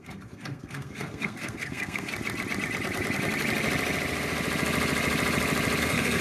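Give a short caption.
Embroidery machine stitching out lettering.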